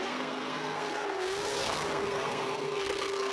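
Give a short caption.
Cadillac CTS-V's V8 revving high and held near the top of its range while the car drifts, its rear tyres squealing and spinning.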